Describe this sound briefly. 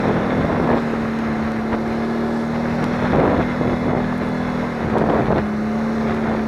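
Can-Am Renegade 500 ATV's single-cylinder engine running at a steady cruise, its pitch stepping slightly up and down a few times with the throttle.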